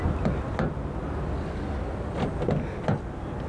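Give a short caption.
Handheld camera handling noise.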